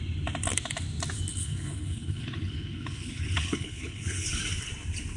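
Road and engine rumble heard inside a moving car's cabin, a steady low drone, with scattered small clicks and rattles, a cluster of them about half a second in.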